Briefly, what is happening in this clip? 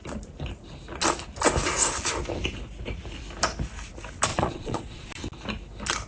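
A person chewing and biting spicy chicken lollipops with gravy and rice, making many short, sharp mouth clicks in clusters throughout.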